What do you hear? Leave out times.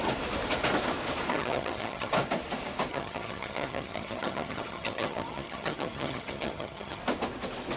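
Riding inside an old JNR passenger coach hauled by a pair of DE10 diesel locomotives: a steady running rumble with frequent sharp clicks and knocks from the wheels over rail joints.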